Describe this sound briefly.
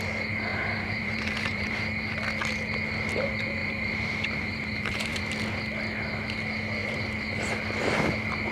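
Crickets chirping loudly and steadily in a constant night chorus, with a faint low hum underneath. Scattered soft clicks and crunches come from eating close to the microphone.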